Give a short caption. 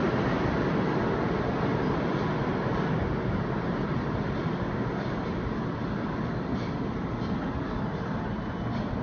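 R68 subway train pulling out of the station and accelerating away.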